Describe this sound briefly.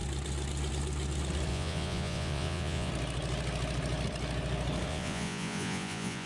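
Pratt & Whitney R-1340 Wasp nine-cylinder radial engines running with their propellers turning. The first engine runs steadily.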